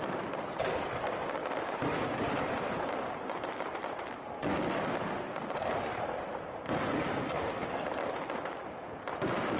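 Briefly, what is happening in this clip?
Aerial fireworks display: a dense, continuous barrage of bursts and crackle.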